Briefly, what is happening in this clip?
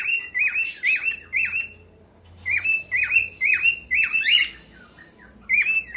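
Cockatiel mating call.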